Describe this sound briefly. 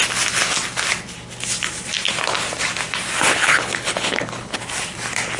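A stack of US $20 and $50 paper bills being handled, the paper crinkling and rubbing in irregular strokes, with many brief, sharp flicks as bills are moved.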